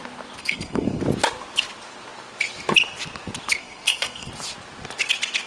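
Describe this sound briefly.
Tennis ball strikes and bounces on a hard court, sounding as scattered sharp taps through a rally.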